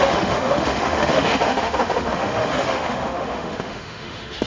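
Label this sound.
train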